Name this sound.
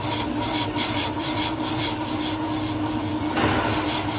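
valve seat cutter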